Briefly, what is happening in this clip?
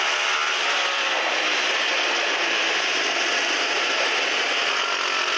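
Small single-cylinder pit bike engine running hard, heard close up from on board.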